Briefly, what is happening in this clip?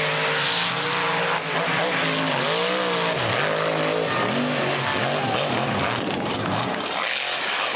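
Mega truck engines at full throttle racing down a dirt track, with a noisy hiss of spinning tyres and flung dirt over them.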